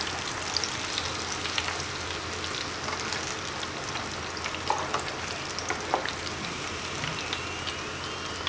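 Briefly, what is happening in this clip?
Salmon pieces deep-frying in hot oil in a pot: a dense sizzle with many small crackles.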